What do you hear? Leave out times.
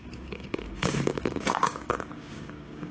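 Hard plastic surprise egg being handled and snapped open.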